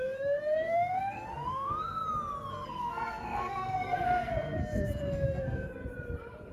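A siren winds up once, its pitch rising for about two seconds, then slowly falls away over the next four or five seconds. The voices and noise of a marching crowd run underneath.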